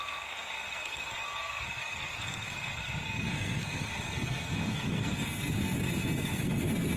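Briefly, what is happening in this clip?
Radio-controlled model track loader at work pushing soil, its motors giving a steady high whine throughout.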